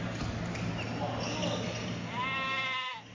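Indoor badminton rally: light shuttlecock hits over the steady hum of a large hall. A short, high squeal, falling slightly in pitch, comes about two seconds in.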